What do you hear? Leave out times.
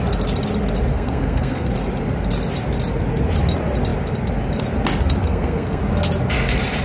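Light metallic clinking and jingling of costume earrings and their hooks being handled on a shop display rack: scattered small clicks over a steady low hum of shop background noise.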